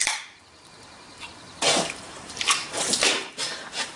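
Two aluminium drink cans having their ring-pull tabs cracked open for shotgunning, two sharp clicks half a second apart. From about one and a half seconds in, noisy gulping and spluttering as the drink is downed, with a sharp cough about three seconds in.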